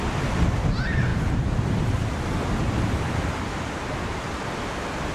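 Mediterranean surf breaking and washing up a sandy beach in a continuous rush, with wind buffeting the microphone.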